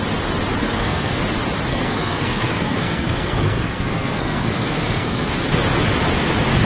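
Heavy rain and storm-force wind, a steady hiss that gets slightly louder about five and a half seconds in.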